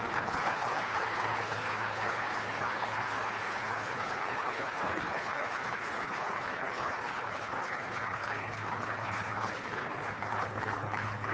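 Spectators in the stands applauding steadily, a dense patter of many hands clapping that eases slightly toward the end, over a faint steady low hum.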